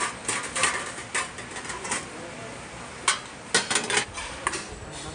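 Stainless-steel bowls and trays clinking and knocking on a steel counter: a scattered run of sharp metal clinks, the loudest cluster about three to four seconds in.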